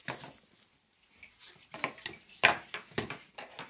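Light knocks and clatter of plastic bath things, a cup and a bottle, handled at a kitchen sink: about half a dozen separate taps spread over a few seconds.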